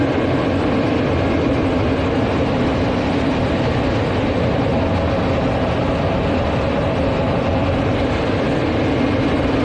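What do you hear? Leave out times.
Steady cockpit noise of a Soko J-22 Orao in flight: the drone of its twin Rolls-Royce Viper turbojets and rushing air, heard from inside the closed canopy.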